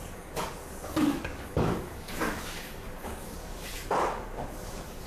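Steel kitchenware knocking and clattering, about half a dozen short sharp knocks at irregular intervals over a low steady background.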